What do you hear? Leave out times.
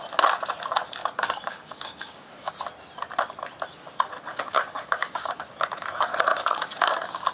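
Hard plastic pieces of a Nina Ottosson dog puzzle clattering, knocking and scraping on brick paving as two puppies nose the cones off the board and root for treats, in irregular clicks and bursts of rattling.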